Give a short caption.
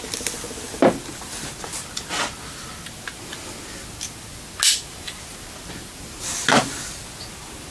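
Scattered clicks and knocks of hardware being handled and set down on cardboard, among them NEMA-style stepper motors placed on a box lid.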